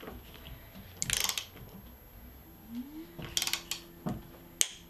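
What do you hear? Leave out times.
Tools and metal bicycle parts clicking and clinking during a mountain bike build.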